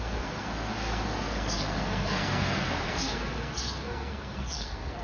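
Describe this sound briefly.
A bird calling.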